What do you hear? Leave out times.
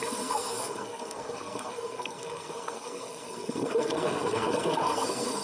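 Scuba diver breathing through a regulator underwater.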